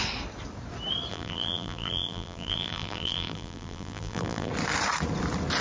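A bird calling a series of five short, identical high chirps about half a second apart. About three and a half seconds in, crunching and rustling footsteps start.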